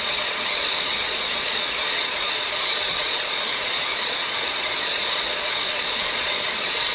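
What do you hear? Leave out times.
Steady whirr of a running TRS-80 Model 16B, its fan and disk drives turning, with a steady high whine, as it copies utility programs to the hard disk.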